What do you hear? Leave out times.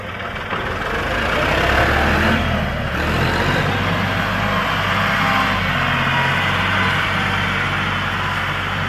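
John Deere 5065E tractor's diesel engine running steadily under load while pulling a disc plough through the soil.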